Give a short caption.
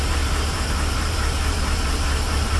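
Toyota Tundra's 5.7-litre 3UR-FE V8 idling steadily with a diesel-like knock, echoing off nearby walls. The knock comes with mild cold weather of about 50 °F and is said to be normal for this engine.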